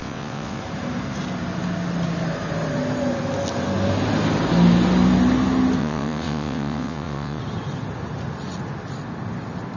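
A motor vehicle passing on the street. Its engine and tyre noise build to a peak about five seconds in and then fade, with the engine's pitch falling as it goes by.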